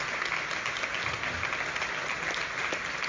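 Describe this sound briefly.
Audience applauding: many people clapping together at a steady level, coming in all at once.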